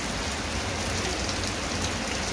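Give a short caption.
Steady rain falling on a wet concrete path and grass: an even hiss with a fine patter of individual drops.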